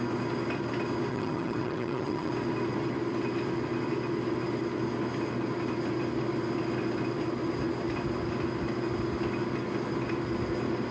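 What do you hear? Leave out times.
Logan metal lathe running under power, its motor, belts and gears making a steady drone with a fast, even clatter, while a drill is fed from the tailstock into the spinning workpiece.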